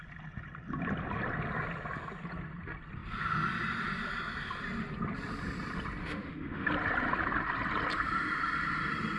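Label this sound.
diver breathing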